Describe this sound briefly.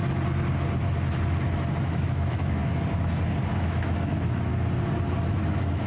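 Tracked excavator's diesel engine running steadily, heard from inside the operator's cab as a loud, even low drone.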